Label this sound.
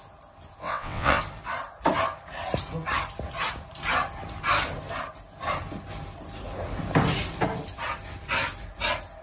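dog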